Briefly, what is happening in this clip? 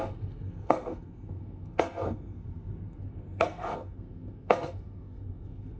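Sharp clacks of a utensil knocking against a plastic food container and dishes, about fifteen in all at irregular spacing, some in quick pairs.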